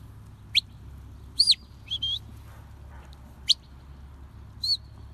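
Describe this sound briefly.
Sheepdog handler's whistle commands to a working border collie: a string of short, sharp whistle blasts that rise or fall in pitch.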